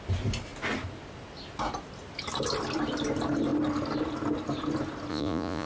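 A few light knocks, then liquid poured from a stainless steel bowl through a funnel into a glass demijohn: a steady trickle of diluted honey and rhubarb water starting a little under two and a half seconds in.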